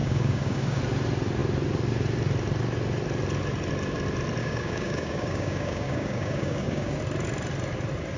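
A steady low engine rumble.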